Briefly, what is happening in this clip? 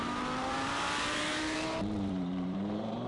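Lamborghini Gallardo's V10 engine accelerating, its pitch climbing through the revs.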